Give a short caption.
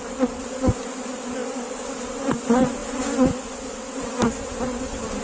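Honeybees buzzing in a dense, steady hum around an open hive, with single bees wavering in pitch as they fly close past. Frequent short clicks and knocks come from the wooden hive frames being handled and moved.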